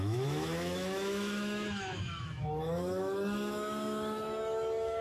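Kawasaki TG20 20cc two-stroke brush cutter engine revved to full throttle and held, easing off about two and a half seconds in, then revved up and held high again.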